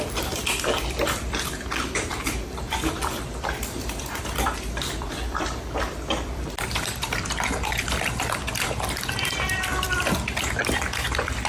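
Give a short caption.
Two Old English Sheepdogs eating wet food, a meat patty in bone broth: steady wet lapping, slurping and chomping with lots of lip-smacking, a piggish racket at the bowls.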